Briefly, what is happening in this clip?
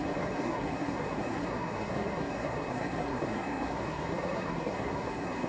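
Steady engine and road drone heard from inside a vehicle's cab as it crawls and idles in slow traffic on a snowy road.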